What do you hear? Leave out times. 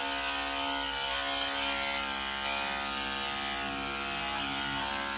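Corded electric pet clippers running with a steady motor buzz while clipping a dog's coat.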